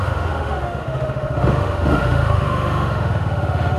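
Motorcycle engine running as the bike is ridden along. The engine note drops about a second in and picks up again near two seconds.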